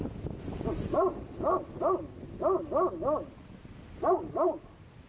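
An animal barking: about ten short, pitched barks, each rising then falling, in quick runs of two or three, over a low rumble of wind on the microphone.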